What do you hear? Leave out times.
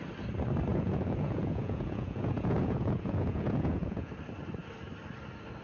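Motorcycle riding along at speed, its engine and road noise mixed with heavy wind buffeting on the microphone.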